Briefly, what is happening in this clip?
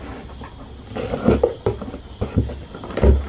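Cardboard shipping box being handled and opened by hand: irregular scrapes, taps and rustles of cardboard, tape and packaging.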